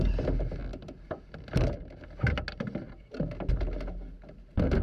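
Canoe being handled and carried on a portage: irregular knocks and thumps as the hull, gunwales and yoke bump and shift, with a cluster of knocks near the end over a low rumble of handling noise.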